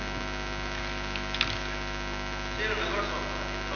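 Low, steady electrical mains hum from the stage sound system, with a couple of faint clicks about one and a half seconds in.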